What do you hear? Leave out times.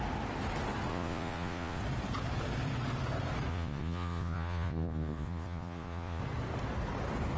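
Steady road traffic noise: motor vehicles running past, with a continuous low rumble.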